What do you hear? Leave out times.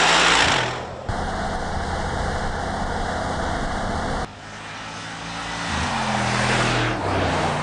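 Mercedes-AMG G 63's twin-turbo V8 running on the road, in several spliced takes that start and stop abruptly.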